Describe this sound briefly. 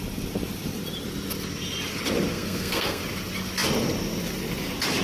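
A hatchback car driven slowly up the steel loading ramp of a car-carrier truck: a low, steady engine hum.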